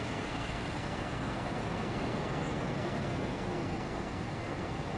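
City buses running past on a busway, a steady traffic rumble with no distinct events.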